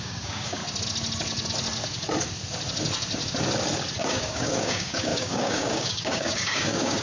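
Long-handled rake drawn through unhusked rice grain spread out to dry, making rustling, scraping strokes about twice a second that grow louder from about three and a half seconds in.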